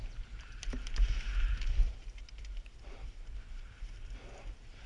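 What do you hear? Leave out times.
Mountain bike ridden fast over grass and dirt trail, heard from a helmet-mounted camera: constant wind rumble on the microphone, tyres on the ground and the bike rattling over bumps.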